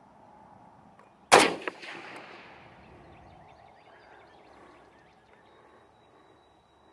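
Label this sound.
rifle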